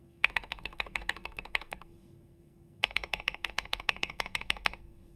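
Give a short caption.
Typing on a CIY Tester68 mechanical keyboard with an aluminium plate, PE foam and tape mod, lubed KTT Kang White v3 linear switches and Keychron double-shot OSA keycaps.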